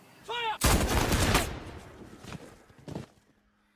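Execution volley of gunfire: a dense burst of overlapping shots about a second in, lasting under a second. Two single shots follow, the last just after three seconds.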